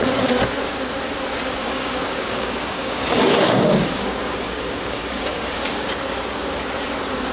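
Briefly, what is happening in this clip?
Honey bees buzzing steadily in large numbers around cut brood comb.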